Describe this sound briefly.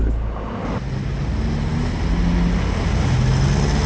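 Full-size pickup truck driving.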